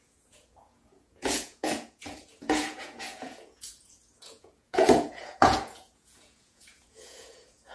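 Eating and handling sounds: a fork scraping and tapping in a paper cup of instant noodles, heard as a string of short scrapes and clicks, the loudest about four and a half seconds in.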